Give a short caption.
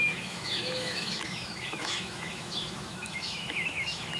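Birds chirping: scattered short, high chirps and whistles.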